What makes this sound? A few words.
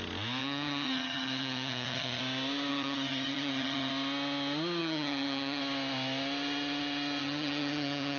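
chainsaw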